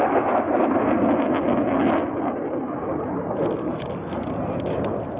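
F-16 fighter jet's engine noise as it flies past and away: a loud, steady rush that eases a little after about two seconds.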